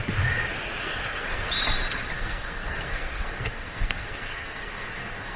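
Rushing, churning water of a river rapid around a whitewater kayak. About one and a half seconds in comes a brief high-pitched tone, the loudest moment.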